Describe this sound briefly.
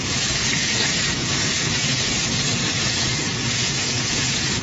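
Thin plastic bag crinkling and rustling as hands knead raw chicken drumsticks in a soy-sauce marinade inside it.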